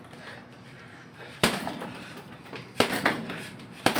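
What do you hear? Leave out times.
Gloved punches landing on a hanging heavy punching bag: about seven sharp thuds at uneven intervals, each trailing off briefly, the last one lighter.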